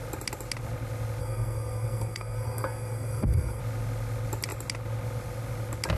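Scattered computer keyboard keystrokes, single clicks a second or so apart, with one heavier dull thump about halfway, over a steady low hum.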